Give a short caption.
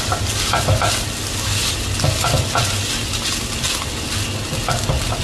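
Fried instant noodles sizzling in a wok while a spatula stirs and tosses them, with frequent short scrapes and taps against the pan.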